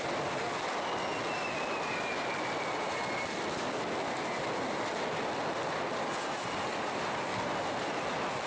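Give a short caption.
The dense, unbroken hiss and crackle of many festival fireworks rockets being fired together at street level, with a few short falling whistles.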